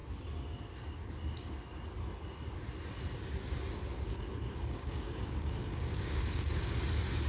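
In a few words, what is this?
cricket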